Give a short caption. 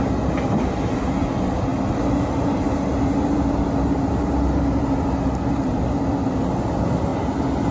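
Hyundai hydraulic excavator's diesel engine running steadily under working load as it digs dirt and loads a dump truck, the engine note swelling and easing with the hydraulics.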